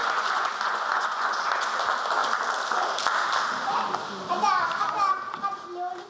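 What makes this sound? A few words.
audience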